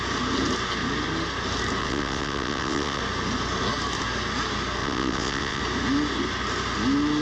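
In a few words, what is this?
motorcycle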